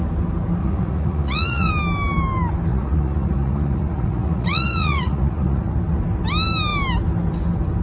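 Young kitten meowing four times in high, thin calls that rise and then fall in pitch, the first one drawn out longest, over a steady low background hum.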